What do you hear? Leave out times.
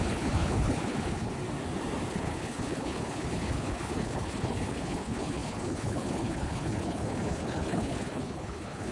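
Ocean surf breaking and washing up a sandy beach: a steady rushing hiss of waves.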